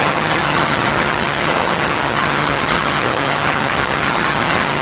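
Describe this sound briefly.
A steady low engine drone under a constant hiss of wind and open-air noise.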